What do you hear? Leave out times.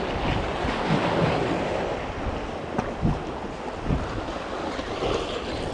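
Small waves washing and breaking against jetty rocks, with wind buffeting the microphone in low thumps.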